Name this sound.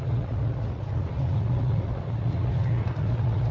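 bus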